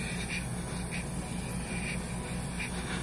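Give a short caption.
Hobby paint spray booth's extractor fan running with a steady rush of air and a low hum.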